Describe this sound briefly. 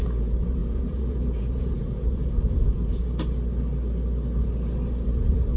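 Steady low background rumble.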